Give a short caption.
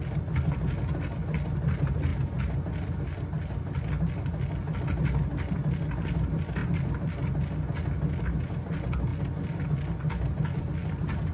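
Kenmore 80 Series washing machine agitating a load in its wash water: the motor and drive run steadily under the churning of the agitator.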